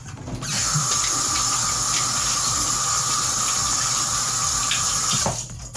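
Kitchen faucet running steadily into a stainless steel sink as hands are rinsed under the stream; the water comes on about a second in and is shut off sharply near the end.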